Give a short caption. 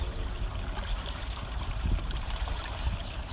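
Pool water trickling and lapping as a tiger lies and shifts in it, over a low, irregular rumble.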